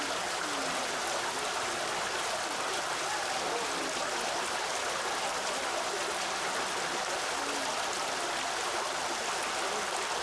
Rue de l'Alzette, Esch-sur-Alzette, Luxemburg - fountain
River Alzette flows under this street which is named after it. Some maps still suggest a visible water body, but only a fountain reminds on the subterranean river.
(Sony PCM D50)
Canton Esch-sur-Alzette, Lëtzebuerg, May 2022